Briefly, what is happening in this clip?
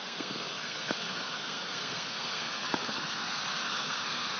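DM-11 smoke pot burning, a steady hiss of smoke jetting from the canister with faint crackles.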